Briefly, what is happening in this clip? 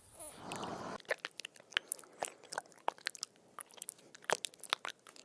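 A beaver's whining call.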